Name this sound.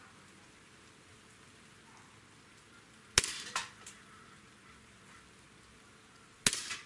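BB pistol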